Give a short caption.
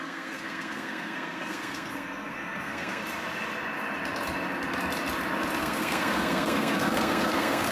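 Large-scale model train, a red DR 'Ludmilla' diesel locomotive, running on its track.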